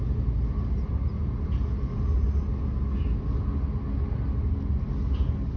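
Thameslink electric train heard from inside the passenger cabin, its wheels and running gear giving a steady low rumble as it slows down.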